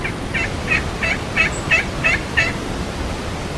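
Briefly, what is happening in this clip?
Turkey yelping.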